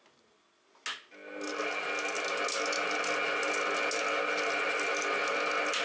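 Starwind SPM7169 planetary stand mixer switched on with a click of its speed knob about half a second in. The motor spins up and runs steadily with a whine while the whisk turns in the empty bowl, then it is switched off at the end and the pitch falls as it winds down.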